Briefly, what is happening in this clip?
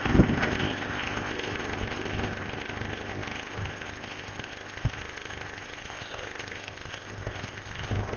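Bicycle riding along a path: a steady rush of tyre and wind noise.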